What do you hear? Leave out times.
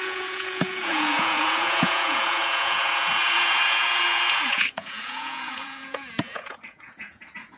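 Huina radio-controlled excavator's electric motors whining as the arm and bucket dig and move.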